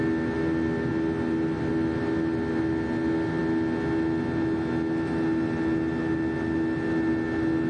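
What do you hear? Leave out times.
Airliner cabin noise in flight: the turbofan jet engines running steadily, a loud, even drone with a constant low hum and fainter higher tones over a rushing background.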